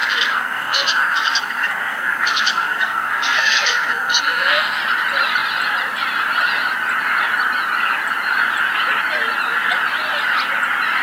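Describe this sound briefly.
A faint, continuous chorus of many greater white-fronted geese calling in flight, a steady babble of high yelping honks.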